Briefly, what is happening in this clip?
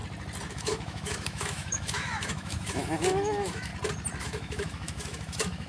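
Goats bleating a few times.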